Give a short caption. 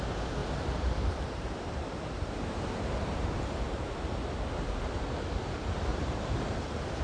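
Rough sea surf breaking and washing ashore in a steady rush, with gusty wind buffeting the microphone.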